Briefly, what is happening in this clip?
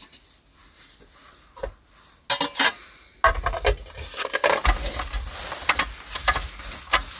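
Dishes clinking and knocking as they are handled.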